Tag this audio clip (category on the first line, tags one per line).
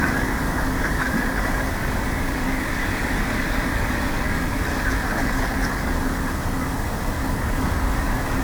Soundscapes > Nature
alice-holt-forest
artistic-intervention
natural-soundscape
sound-installation
nature
modified-soundscape
Dendrophone
phenological-recording
weather-data
field-recording
soundscape
data-to-sound
raspberry-pi